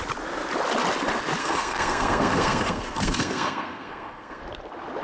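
A single shotgun shot about two and a half seconds in, the loudest sound here. Before it comes a steady rustling, splashing noise of wading through marsh reeds and water.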